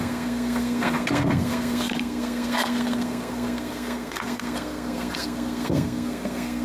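A steady low hum with a few knocks and clicks over it. The loudest knock comes just under one and a half seconds in, and another about five and a half seconds in.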